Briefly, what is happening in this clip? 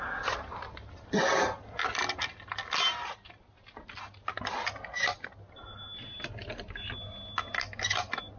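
Irregular metallic clicks and clinks of a shotgun and its shells being handled.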